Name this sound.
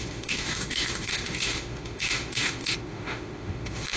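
vegetable peeler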